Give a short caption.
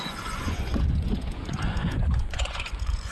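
Spinning reel being worked while a hooked redfish is fought on a bent rod, its gear and drag mechanism clicking, with wind rumbling on the microphone.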